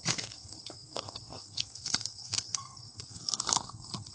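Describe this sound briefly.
Close-up crunching and chewing of crumb-coated fried chicken feet.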